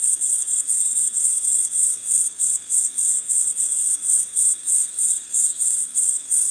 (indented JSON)
{
  "title": "Iracambi - nocturnal conversations",
  "date": "2017-01-28 20:35:00",
  "description": "recorded at Iracambi, an NGO dedicated to preserve and grow the Atlantic Forest",
  "latitude": "-20.93",
  "longitude": "-42.54",
  "altitude": "814",
  "timezone": "America/Sao_Paulo"
}